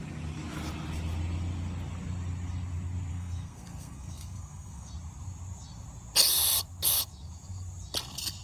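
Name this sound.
spray can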